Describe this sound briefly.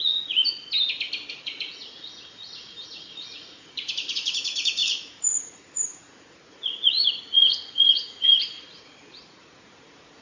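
Male blue-and-white flycatcher singing.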